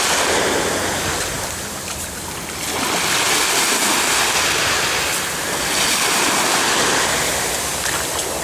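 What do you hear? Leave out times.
Small waves breaking and washing up on a sandy beach.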